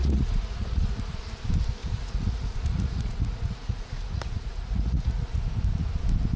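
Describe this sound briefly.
Wind buffeting the microphone in uneven low gusts, over a faint steady hum of honeybees swarming on the frames of an open hive.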